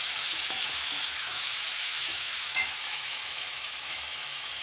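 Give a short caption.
Chopped tomatoes sizzling as they fry with onions in a metal kadai, stirred around the pan.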